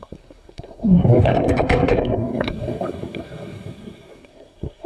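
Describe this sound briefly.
A scuba diver's exhaled breath bubbling out of the regulator, heard underwater.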